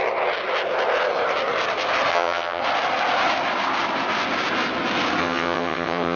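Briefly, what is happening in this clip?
Jet roar from a Sukhoi Su-27's twin turbofan engines as it flies a display overhead.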